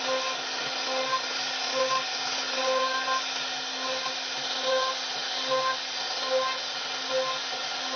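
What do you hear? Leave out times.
CNC router spindle running at a steady whine while its bit carves a relief pattern into hardwood.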